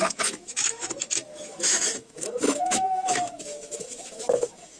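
Potato on a skewer being twisted through the blade of a homemade spiral cutter made from a plastic jar: a run of crisp clicks and scraping as the blade slices the potato, with a few short squeaks mixed in.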